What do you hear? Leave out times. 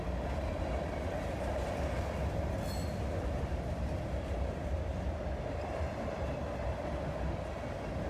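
Freight cars of a Canadian National mixed freight train rolling past on a curve: a steady rumble and grinding of steel wheels on rail.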